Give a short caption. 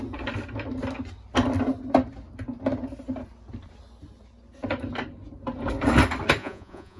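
Plywood dolly on swivel casters being handled and moved, with rumbling and knocking in two stretches.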